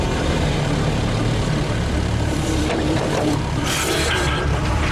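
Excavator engine running steadily as the bucket tips out its heavy load, with a short burst of noise about four seconds in as the load falls from the bucket.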